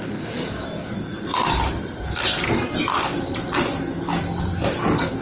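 Close-miked chewing and mouth sounds of eating: irregular wet smacks and crunches, a few a second, with fingers handling food.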